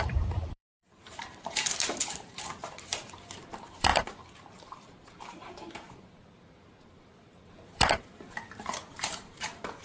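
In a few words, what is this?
click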